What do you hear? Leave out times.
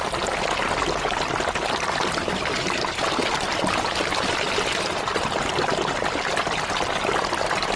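Running water flowing in a steady, even rush.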